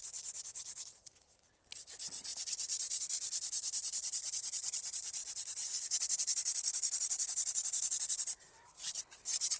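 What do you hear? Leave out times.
Dry cattail-stalk hand drill spinning back and forth in a wooden fireboard's notched socket: a continuous dry friction hiss as the stalk grinds hot dust toward an ember.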